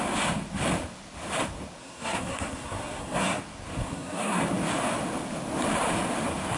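Mount Yasur's volcanic vent erupting: a rough, rumbling roar that surges and fades as ash and glowing lava bombs are blasted out of the crater, with a few sharp clicks near the end.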